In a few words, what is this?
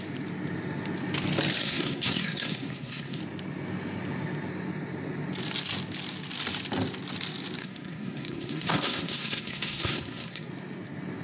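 plastic bag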